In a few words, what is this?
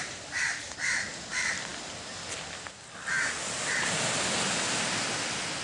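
bird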